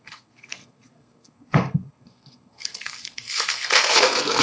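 Trading cards being flicked through with faint ticks, a single sharp knock a little under two seconds in, then a hockey card pack's wrapper being torn open with a loud crinkling rip over the last two seconds.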